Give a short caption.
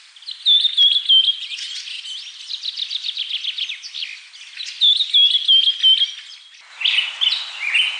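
Birds chirping and trilling.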